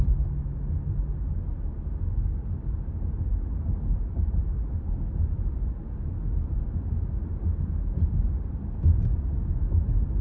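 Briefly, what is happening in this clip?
Steady road noise inside a moving car's cabin: a low rumble of tyres and engine at highway speed.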